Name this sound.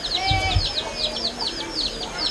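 chicken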